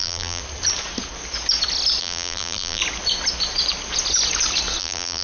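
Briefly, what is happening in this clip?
Golden lion tamarins calling: many short, high-pitched chirps, quickly falling in pitch, scattered throughout.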